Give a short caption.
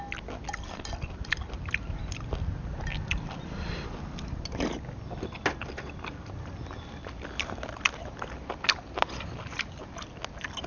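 A person eating close to the microphone: chewing with many short, sharp crunches and mouth clicks, the crunch of fresh raw vegetables.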